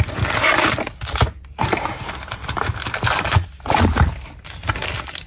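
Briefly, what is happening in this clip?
Foil trading-card pack wrappers crinkling and rustling in irregular bursts as the packs are pulled out of the box and handled.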